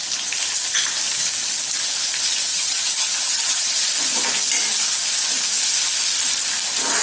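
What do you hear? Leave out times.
Chopped onion hitting hot oil and cumin in a kadhai.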